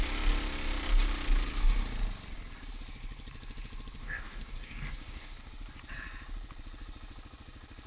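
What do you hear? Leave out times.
Suzuki DR-Z400 dual-sport motorcycle's single-cylinder engine running as it rides a dirt trail, its pitch rising and falling with the throttle, under wind hiss.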